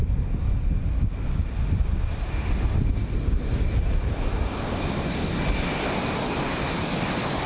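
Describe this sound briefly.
Airbus A400M's four turboprop engines droning as the transport flies low past.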